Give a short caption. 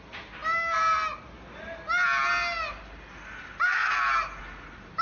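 Two domestic cats yowling at each other in a standoff.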